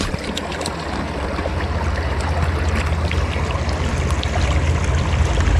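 Shallow stream running over stones, a steady rushing with a low rumble underneath and a few faint clicks.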